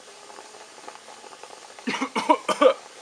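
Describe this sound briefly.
Caustic soda solution reacting with an aluminium seat post inside a steel seat tube, fizzing and hissing steadily as hydrogen comes off.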